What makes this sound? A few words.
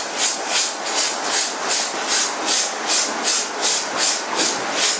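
scrub brush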